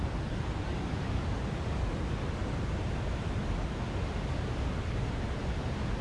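Iguazu Falls' waterfalls and the rapids below them rushing, a steady, dense roar of falling water with no pauses, heaviest in the low end.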